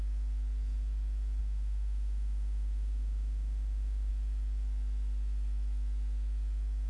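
Steady low electrical hum of about 50 Hz with fainter overtones, unchanging throughout: mains hum picked up in the recording chain.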